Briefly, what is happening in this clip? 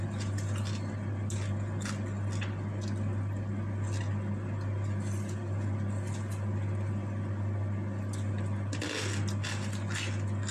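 Close-up eating sounds: chewing with small wet clicks and crunches scattered throughout, over a steady low electrical hum.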